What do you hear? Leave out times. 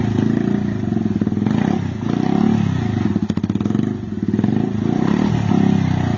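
Stunt motorcycle's engine revving over and over, its pitch rising and falling as the throttle is worked to hold the bike up in wheelies.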